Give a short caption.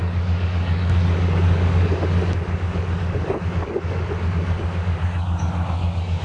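Steady low engine drone of heavy road vehicles in street traffic, with a constant even rumble throughout.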